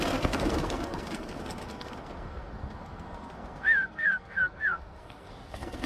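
Birmingham roller pigeons' wings flapping and clattering as the kit bursts out of the kit box, loudest at first and fading over about two seconds. About three and a half seconds in come four short, falling whistled notes.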